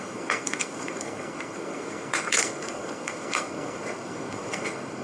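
Light plastic clicks and snaps from handling a micro RC helicopter as the shipping blade holder and the snap-on canopy are pulled off, with the loudest cluster of clicks a little under two and a half seconds in.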